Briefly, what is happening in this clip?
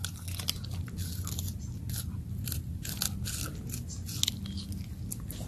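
A dog crunching and chewing pieces of raw green vegetable taken from a hand, in irregular crisp crunches.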